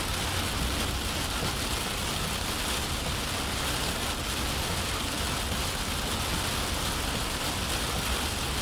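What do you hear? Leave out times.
Heavy rain hitting a moving car's roof and windshield, heard from inside the cabin over a steady low road rumble. The sound is loud and even, with no single cracks or thunderclaps.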